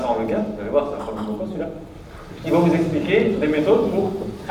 Quartier du Biéreau, Ottignies-Louvain-la-Neuve, Belgique - A course of mechanic
A course of mechanic, in the huge auditoire called Croix du Sud.
Ottignies-Louvain-la-Neuve, Belgium, 11 March 2016